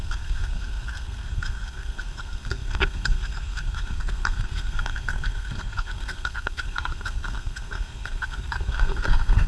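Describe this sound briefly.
A ridden horse's hooves on a leaf-strewn dirt track, heard from the saddle.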